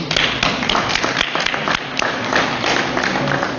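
Small group applauding, one pair of hands standing out with sharp, even claps about four a second; it dies away near the end.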